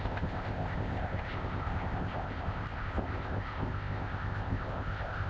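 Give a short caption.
Steady rush of wind over the microphone and tyre noise from a road bicycle being ridden along.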